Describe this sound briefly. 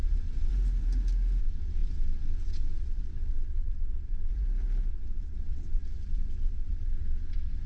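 A car's engine and tyres running steadily at low speed on a gravel track, a continuous low rumble with scattered light clicks.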